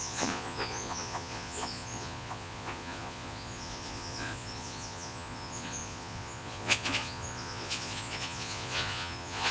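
Small birds chirping in short, high, quick notes, with footsteps on stone paving and a sharper knock about seven seconds in, over a low steady hum.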